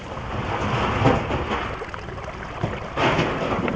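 Wind rushing over the camera microphone, an even noise that swells twice, once about a second in and again about three seconds in.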